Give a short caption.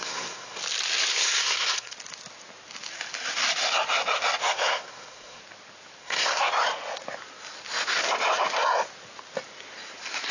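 Kitchen knife sawing through Japanese long green onion (negi) on a wooden cutting board, in several short bursts of quick strokes, one burst for each slice.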